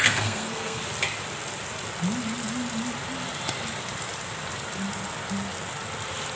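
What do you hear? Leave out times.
Malpua deep-frying in hot oil in a wok: a steady bubbling sizzle.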